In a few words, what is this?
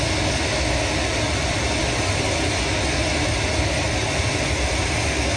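show soundtrack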